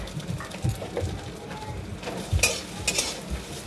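A steel ladle stirring and scraping in a cooking pan over the sizzle of food frying, with a sharp metal clatter a little past halfway.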